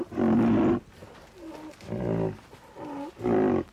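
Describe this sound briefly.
A string of animal calls.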